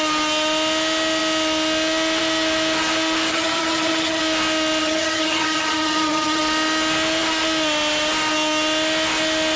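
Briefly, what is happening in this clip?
RC model airplane's motor and propeller buzzing loudly and steadily, close to the onboard camera.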